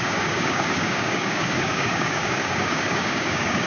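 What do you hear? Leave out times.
Mountain river rushing over boulders in small cascades.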